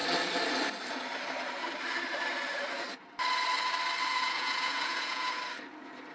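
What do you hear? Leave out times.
Bandsaw starting up and running.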